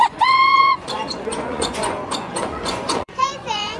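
A young child's high voice: a loud call held for about half a second near the start, then, after a cut, a wavering squeal near the end, with a run of light clicks and knocks in between.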